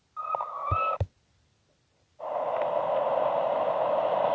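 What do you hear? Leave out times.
A few sharp clicks and a short steady beep-like tone in near silence.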